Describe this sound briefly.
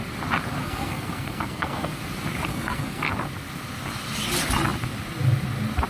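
Motorcycle riding noise on a wet road: wind rushing over the microphone, with the engine running and the tyres hissing on the wet surface. Frequent short clicks and knocks run through it.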